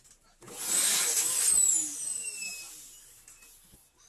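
Electric balloon pump blowing air into a latex balloon: the motor starts about half a second in, runs loud for about a second and a half, then winds down, its high whine falling in pitch as it slows.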